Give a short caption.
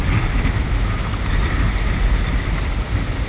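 Water lapping and sloshing against a float tube, with small splashes now and then, over a low wind rumble on the microphone.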